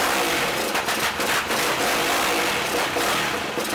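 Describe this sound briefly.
Yamaha YFZ450R's single-cylinder four-stroke engine running loud through a Lonestar Racing full exhaust with sharp pops through it, throwing sparks from the pipe.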